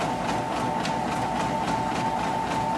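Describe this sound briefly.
Yamato noodle-making machine running as it cuts dough into noodles: a steady mechanical hum with a high whine and a fast, even clatter.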